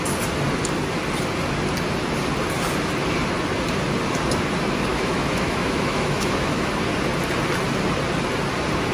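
Heavy rain pouring down, a steady loud hiss with no break, with a few faint clicks over it.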